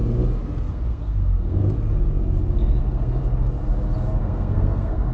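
Car moving off and driving slowly, heard from inside the cabin: a steady low engine and road rumble.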